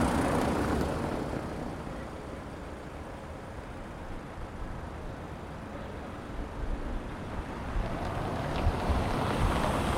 Park Spoor Noord, Antwerpen, België - Kinderkopkes
Recorded close to a street with cobbles. In our Dutch dialect we also use the word "Kinderkopkes" for this typical cobbles. It's roughly translated in little children's heads. I used the X-Y microphone of the H4 recorder. No wind protection, but luckily there wasn't to much wind.
29 March 2013, 16:30